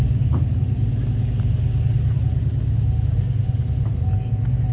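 Car engine idling steadily.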